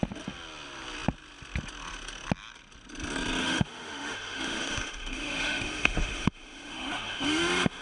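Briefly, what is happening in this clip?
KTM 150 SX two-stroke dirt bike engine heard from on the bike, running at low revs with scattered knocks and clatter.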